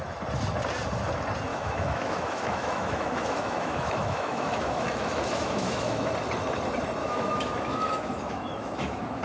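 Narrow-gauge steam train passing close by: carriages rumbling over the track, with wheels clicking over the rail joints and a brief faint squeal about three-quarters of the way through.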